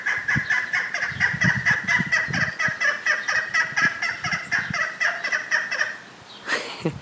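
A bird's rapid, rattling call: a long run of harsh, evenly repeated notes, about seven a second, that stops about six seconds in.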